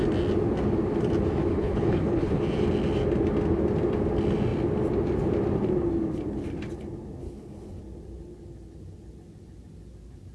The central heating in Nova Scotian houses is not by radiators but by warm air blown through vents in each room. It's a completely different sounding system to get used to late at night and in the early morning. The contrast between 'on' and 'off' is the contrast between awake and sleep.
Halifax, NS, Canada, 21 October 2015, ~06:00